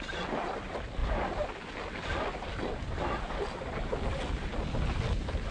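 Wind buffeting the camera microphone: a steady rushing hiss over an uneven low rumble.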